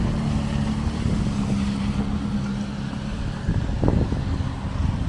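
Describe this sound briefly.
Downtown street traffic in the rain.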